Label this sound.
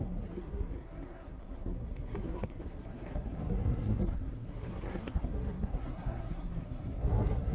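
skiing wind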